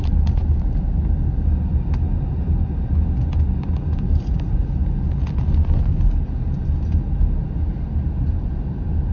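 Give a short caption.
Car driving at road speed, heard from inside the cabin: a steady low rumble of tyres and engine with scattered light ticks.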